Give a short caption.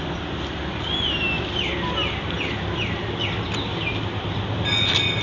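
A bird calling.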